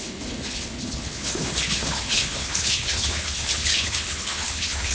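Water pouring from a wall-mounted tap spout into a baptismal pool, a steady splashing run of water that grows a little louder about one and a half seconds in.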